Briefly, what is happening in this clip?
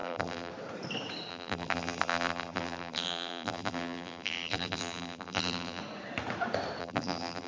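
Handballs bouncing and being thrown and caught on a sports-hall floor, many irregular thuds throughout, mixed with indistinct voices of players calling out.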